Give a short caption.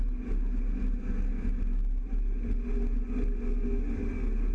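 Steady rumble of a tractor-drawn grain cart rolling through a harvested field.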